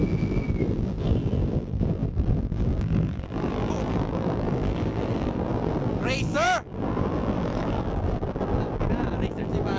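Wind buffeting the microphone as a steady low rumble while riding pillion on a moving motorcycle. A short pitched cry, like a voice, comes about six seconds in.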